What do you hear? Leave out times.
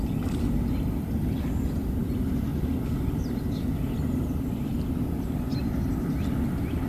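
A steady low rumble of outdoor ambience, with faint, short, high bird chirps scattered over it.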